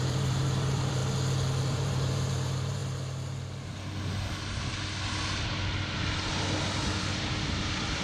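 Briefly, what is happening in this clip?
Combine harvester running while harvesting corn: a loud, steady engine drone with a deep hum.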